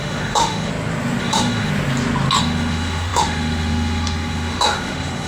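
Sharp crunches of a hard stone-like piece being bitten and chewed, about one crunch a second, over a steady low hum.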